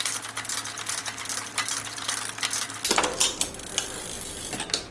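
Rapid metallic clicking and rattling of bicycle parts being worked on by hand, over a low hum that stops about three seconds in.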